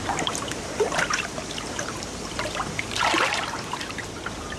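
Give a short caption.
Oars of a small wooden rowboat dipping and pulling through calm water: irregular splashes with water trickling off the blades.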